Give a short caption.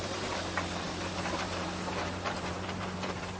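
Pickup truck engine running at a steady pitch while the truck drives up a dirt trail, with tyre noise on the gravel and frequent small clicks and rattles.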